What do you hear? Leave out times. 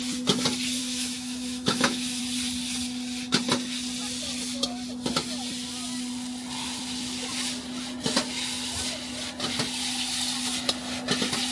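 Rice noodles and egg stir-frying in a hot wok, sizzling steadily.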